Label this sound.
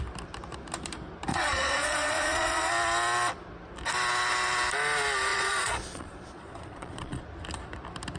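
camera motor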